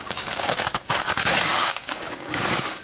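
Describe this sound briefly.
Shaved ice being bitten and chewed: rapid crisp crunching and cracking of packed ice crystals.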